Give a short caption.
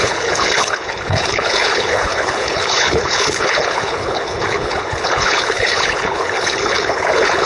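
Choppy sea water splashing and slapping against a sea kayak's hull as it is paddled, with irregular louder splashes over a steady wash of water.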